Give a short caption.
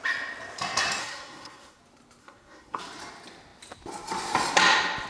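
A Kawasaki KX100 dirt bike being wheeled across a garage floor and set up on a metal stand: several separate knocks, clunks and scrapes.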